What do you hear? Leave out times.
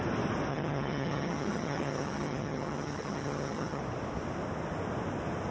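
Ocean surf breaking and washing over rocky ledges: a continuous rushing wash that swells and eases slowly.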